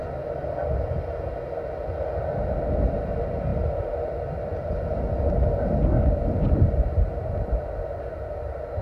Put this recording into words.
contact mic recordings of the bridge, cars passing by, śluza i most nagrana mikrofonami kontaktowymi